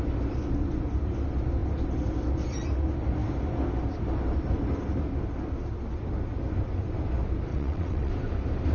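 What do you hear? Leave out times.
Inside an MTR M-Train running through a tunnel: a steady, loud rumble of the wheels on the rails with the electric traction motors humming.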